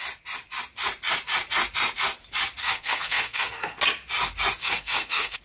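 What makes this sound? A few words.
sandpaper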